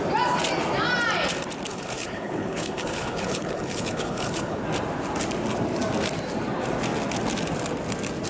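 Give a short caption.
Quick, irregular plastic clicking and clacking of an Angstrom MGC 4x4 speedcube being turned fast by hand during a timed solve, over the chatter of a large hall.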